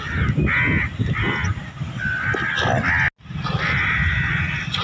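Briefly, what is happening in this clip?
Hand milking of a cow into a steel pitcher, with the milk streams squirting into the metal, under birds calling repeatedly nearby.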